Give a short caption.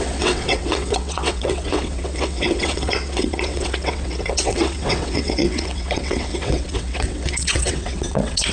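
Crunching and chewing of crispy fried chicken wings and a dill pickle slice: irregular crisp bites.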